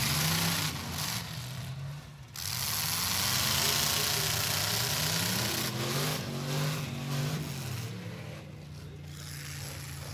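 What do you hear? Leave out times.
Demolition-derby trucks' engines revving, their pitch rising and falling again and again.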